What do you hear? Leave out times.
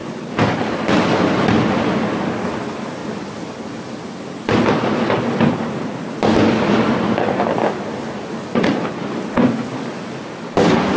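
Aerial firework shells bursting in quick succession.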